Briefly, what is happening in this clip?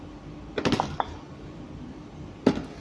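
Grip-handle calibration weights clanking as they are handled and set on the counting scale's platform: a few sharp metallic knocks.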